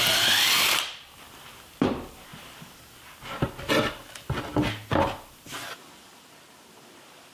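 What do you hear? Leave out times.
Power drill boring 1-inch holes through a poplar board with a spade bit, in two spells of steady drilling.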